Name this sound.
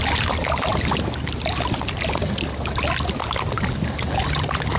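lapping water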